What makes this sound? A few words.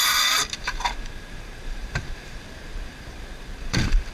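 power drill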